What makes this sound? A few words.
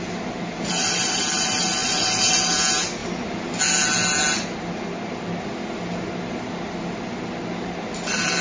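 laser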